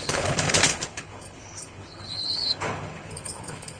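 Pigeons flapping their wings in a short flurry in the first second, with a brief high squeak a little after two seconds and another short flap near three seconds.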